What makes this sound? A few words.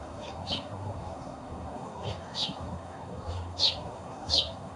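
house sparrow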